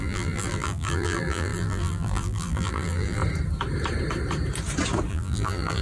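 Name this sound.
paint stirring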